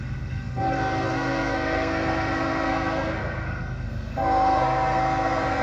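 Diesel locomotive horn sounding a chord of several notes in two long blasts, the first starting about half a second in and the second after a short gap about three and a half seconds later, over the steady low rumble of the approaching locomotive's engine.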